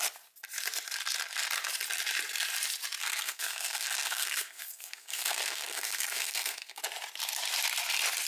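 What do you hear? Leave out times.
Paper wrapping rustling, crinkling and tearing as it is unwrapped by hand from a hand coffee grinder's wooden body, in irregular bursts.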